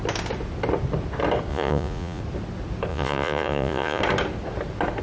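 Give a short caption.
Small clicks and light rustling from handling an emptied capsule shell and a small metal measuring spoon while turmeric powder is pressed into the spoon.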